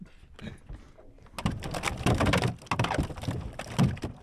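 A freshly shot bowfin thrashing as it is put into a bucket: a quick run of thumping and banging about one and a half seconds in, further knocks, and one sharp loud knock near the end.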